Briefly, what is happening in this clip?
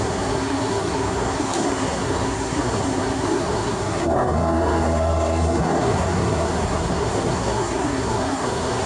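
Steady din of heavy shop machinery as an overhead crane lowers a large corrugated steel panel.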